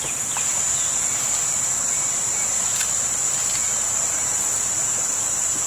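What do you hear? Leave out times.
Cicadas buzzing steadily on one continuous high-pitched drone.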